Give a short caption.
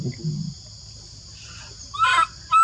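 Baby macaque crying: short, high-pitched calls in quick runs of three or four, repeated several times, with a few lower grunts between them. They are the distress cries of an infant whose mother has refused to nurse it.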